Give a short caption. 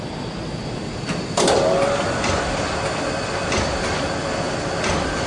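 Machinery running.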